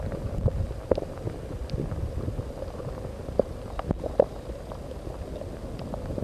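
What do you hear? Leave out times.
Muffled underwater rumble of a river's current heard through a submerged camera, with frequent knocks and clicks.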